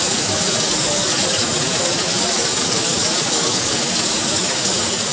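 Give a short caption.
Heavy rain pouring steadily onto flooded ground, an even hiss of countless drops splashing into standing water.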